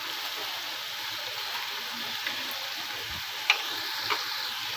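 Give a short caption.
Bangus (milkfish) steak frying in its sauce in a pan with a steady sizzle as the sauce cooks down, broken now and then by short sharp knocks of a utensil against the pan.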